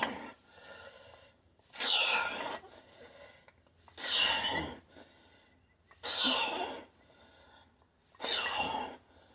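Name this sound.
breathing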